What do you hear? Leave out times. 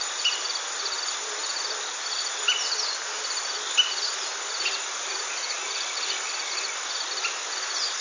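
Crickets and other insects chirping in a steady, fast, pulsing chorus.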